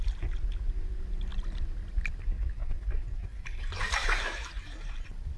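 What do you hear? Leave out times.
Water splashing and sloshing as a small bass is released by hand back into the water.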